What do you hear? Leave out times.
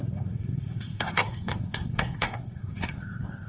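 Hard objects clinking and clicking.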